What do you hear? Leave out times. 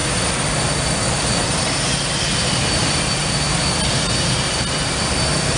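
LS Industries BSC-20 shot-blast cylinder cleaning machine running: a steady rushing noise with a low hum and a thin high whine, holding even throughout.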